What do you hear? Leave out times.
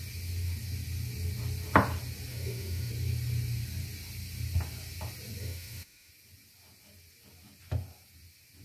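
Chef's knife slicing a cucumber on a wooden cutting board.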